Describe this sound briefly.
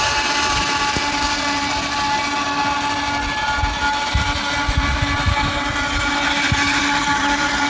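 Steady whine of a toy RC boat's Speed 400 brushed electric motor driving its jet drive.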